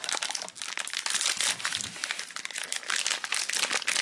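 Foil blind-box wrapper being torn open and crinkled by hands, a dense irregular crackling.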